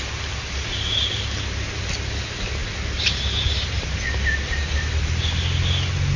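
Outdoor ambience with a steady low rumble of wind on the microphone. Short high chirps from small animals repeat about every two seconds, and a few faint clicks come through.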